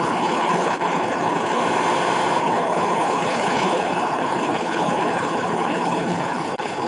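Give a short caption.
Massey Ferguson 7360 PL Beta Paralevel combine harvester running steadily while harvesting, a continuous engine and threshing drone with a steady hum.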